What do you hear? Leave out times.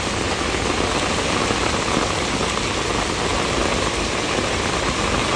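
Torrential black-rainstorm rain pouring steadily onto wet road and pavement: a dense, even hiss with no letup.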